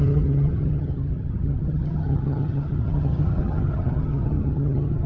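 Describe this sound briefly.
Busy city street ambience.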